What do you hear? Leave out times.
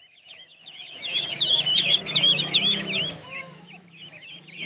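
A flock of ducklings peeping together, many quick high chirps overlapping.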